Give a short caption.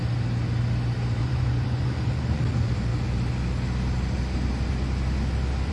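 Car engine hum and road noise heard from inside the cabin while driving.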